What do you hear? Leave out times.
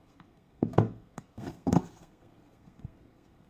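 Paper gift bag and cardboard packaging being handled and unpacked.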